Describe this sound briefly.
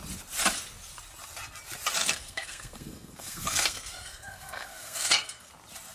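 Hand scythe cutting dry roadside weeds and grass.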